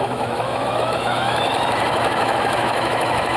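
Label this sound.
sewing machine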